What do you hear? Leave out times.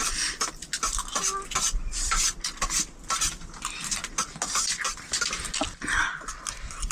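A spoon clinking and scraping on a metal plate, a run of small irregular clicks.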